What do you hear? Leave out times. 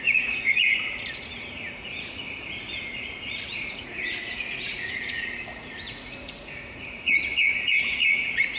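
Small birds chirping.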